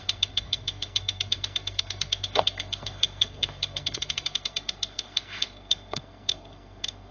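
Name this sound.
bicycle freewheel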